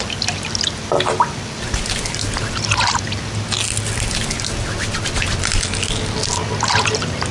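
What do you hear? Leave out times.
Hands crushing and squeezing matarratón leaves in water in a metal pot: irregular splashes, drips and squelches of water.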